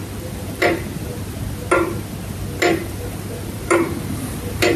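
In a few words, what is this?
wall clock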